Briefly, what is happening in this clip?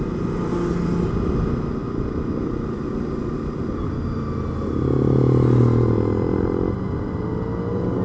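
Honda VFR800 V4 motorcycle engine under way, the engine note rising several times as the bike accelerates, with steady wind rush on a helmet-mounted microphone.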